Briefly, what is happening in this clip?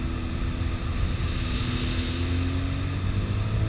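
Sea-Doo Spark jet ski engine running at speed, its pitch falling and rising several times as the throttle is eased and opened again, over a steady rush of water.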